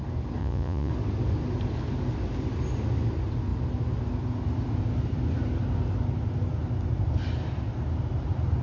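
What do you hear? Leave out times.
Stationary diesel passenger train idling: a steady low hum with a constant tone.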